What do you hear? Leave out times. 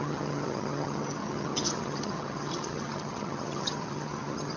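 Steady outdoor background hiss of a riverbank.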